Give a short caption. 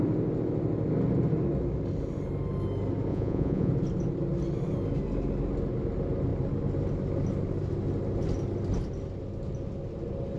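Mercedes-Benz Conecto G articulated city bus under way, heard from the passenger cabin: a steady drone from its OM457LA six-cylinder diesel and Voith automatic gearbox.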